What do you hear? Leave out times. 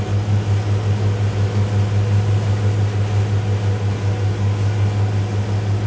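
Twin outboard motors of a World Cat catamaran towboat running steadily under load while towing a large yacht, a constant low drone.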